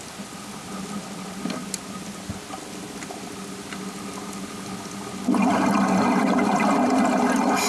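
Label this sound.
scuba bubbles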